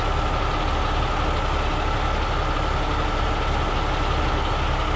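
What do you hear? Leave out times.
Diesel engine of a 50-ton Miller Industries Vulcan 950 rotator tow truck idling steadily, with a constant high whine over the low rumble.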